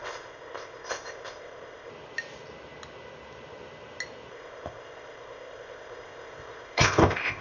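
Metal spoon clinking and scraping against a glass salsa jar as salsa is scooped out, a few light clinks spread out over several seconds. Near the end comes a louder, short cluster of knocks.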